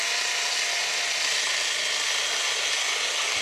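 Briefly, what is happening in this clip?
Blue Ridge rechargeable rotary cutter's electric motor running steadily as its spinning blade cuts through thick corrugated cardboard. The cardboard is close to the cutter's quarter-inch limit, so it has to be pushed firmly through, but it does not stall.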